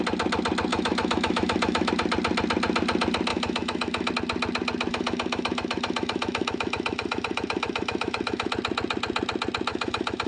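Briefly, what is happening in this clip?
1965 Lister LD1 single-cylinder diesel stationary engine running steadily with an even, rapid firing beat, fitted with a reconditioned injector.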